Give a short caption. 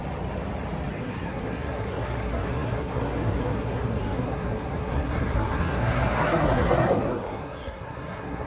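Freeway traffic passing close by.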